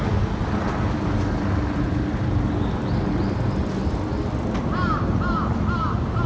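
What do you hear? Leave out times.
Birds calling in flowering trees.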